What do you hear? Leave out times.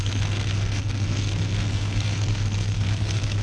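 Rain falling on a moving car, heard inside the cabin, over a steady low hum of engine and road noise.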